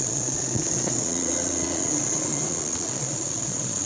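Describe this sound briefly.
Steady high-pitched insect trill, crickets by its character, running without a break, over a low steady hum and a few faint ticks.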